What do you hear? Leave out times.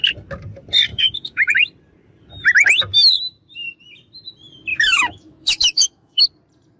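Oriental magpie-robin singing a loud, varied run of short phrases: clear whistles, chirps and sweeping notes, some buzzy trills held near one pitch, with brief pauses between phrases.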